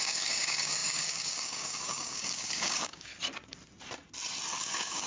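Stick-welding arc from a 7018 electrode crackling and hissing as tack welds are laid on the joint of a 2-inch schedule 160 pipe. The first tack burns for about three seconds and breaks off; after about a second the arc strikes again for the next tack.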